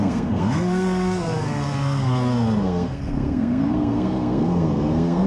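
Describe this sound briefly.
TM Racing 125 MX two-stroke motocross bike engine under hard riding, its pitch rising and dropping again and again as the throttle is opened and shut and the gears are changed.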